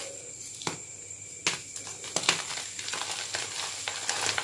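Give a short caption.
Plain gym chalk chunks crumbling and crunching as they are squeezed and rubbed to powder between bare hands: irregular sharp crunches over a steady gritty rustle of chalk dust.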